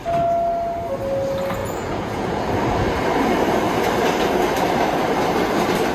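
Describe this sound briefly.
New York City subway train running by on the track.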